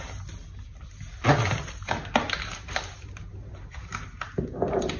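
Packaging being handled and torn open by hand: scattered rustles and crinkles, loudest a little under one and a half seconds in and again near the end.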